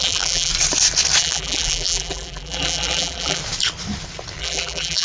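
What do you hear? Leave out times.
A person chewing food close to the microphone, with soft crackling and tearing as food is pulled apart in the fingers.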